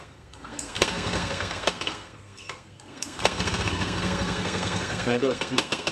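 Honda Beat FI scooter's single-cylinder fuel-injected engine being started: it catches about a second in, falters, then picks up again about three seconds in and keeps running. It starts hard and will not hold an idle or take throttle without dying, a fault the mechanic traces to the fuel injector.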